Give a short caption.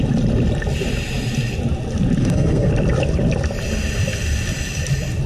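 Scuba diver breathing through a regulator underwater: a hiss on each inhale.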